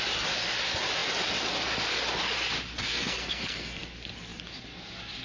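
Cardboard box of a well tank being handled, giving a rustling scrape that drops off about two seconds in, followed by a single knock.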